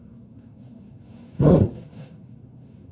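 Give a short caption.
Handling of MDF roof panels and masking tape: a few short scrapes and knocks.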